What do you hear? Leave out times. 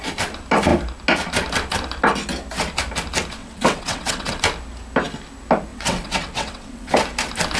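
Kitchen knife chopping vegetables on a wooden cutting board.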